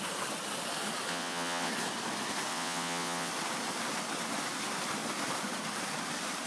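Water gushing in a steady, heavy rush from the discharge outlet of a fish-transport tank into a lake, churning the surface into foam as a load of live stocking fish is emptied out.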